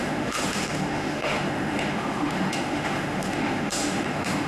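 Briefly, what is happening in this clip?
A fried chicken wing being torn apart by hand and chewed: scattered small clicks and crackles over a steady faint hiss.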